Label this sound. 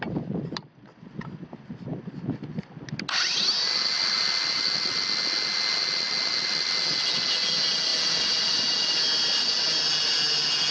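circular saw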